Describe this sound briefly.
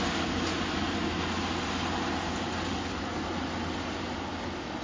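Jet engines of an AirAsia Airbus A320 on its landing rollout.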